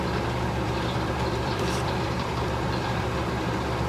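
Steady low hum of room background noise, even throughout.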